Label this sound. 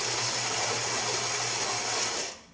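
coffee grinder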